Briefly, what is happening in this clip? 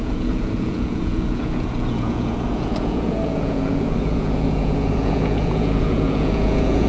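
Wind rumbling on an action camera's microphone while cycling, with a steady mechanical hum of traffic underneath.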